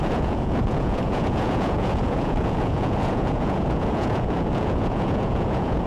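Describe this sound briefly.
Motorcycle riding at road speed: heavy, steady wind noise buffeting the microphone, with the engine's note faintly under it, rising and falling a little with the throttle.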